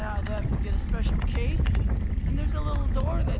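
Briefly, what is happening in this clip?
Steady low rumble of wind on a GoPro's microphone and road noise from a recumbent trike in motion, with a woman talking over it.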